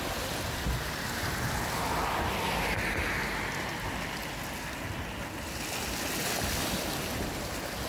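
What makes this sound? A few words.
sea waves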